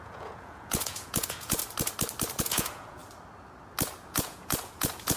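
Dye DSR paintball marker, fitted with a soft-tip bolt and Flex can, firing two quick strings of sharp shots at about five a second, with a pause of about a second between them. With this bolt the shot is a little quieter and feels softer, to the shooter's ear.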